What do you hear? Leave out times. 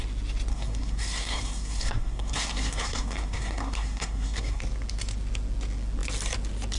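Paper handled close up while being stuck down: light rustling and crinkling with scattered small clicks and a few louder crackles, over a steady low hum.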